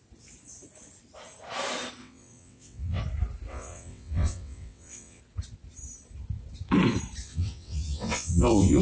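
Perlite poured from a plastic bucket onto compost in a wheelbarrow: a soft rustling hiss of the light granules, loudest about one and a half seconds in, then a low rumble from about halfway. A man starts talking near the end.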